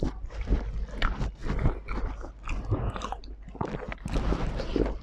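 Close-miked chewing of two people eating rice and pork curry with their hands: a steady run of irregular wet smacks and crunches.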